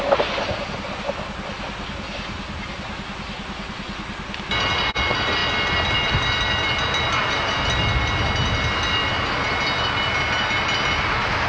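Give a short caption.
Freight train of tank cars rolling past close by: steady rumble with fast clatter of wheels over rail joints.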